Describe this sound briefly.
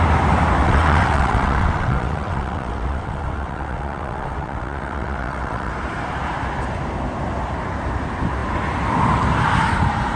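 Twin-engine jet airliner's engines at high power during its takeoff roll on a wet runway, a loud rumble with tyre and spray noise.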